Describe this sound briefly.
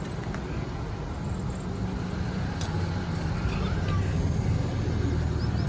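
Outdoor ambient noise: a steady low rumble with a noisy hiss over it, a few faint clicks and faint voices.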